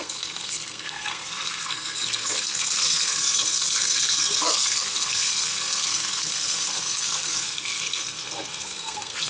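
Salmon steaks frying in hot oil in a nonstick pan: a steady sizzle that swells for a few seconds in the middle as the pieces are turned with metal tongs, with a few light clicks of the tongs.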